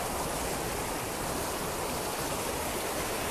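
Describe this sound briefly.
Waterfall and whitewater rushing close by: a loud, steady roar of falling and churning water.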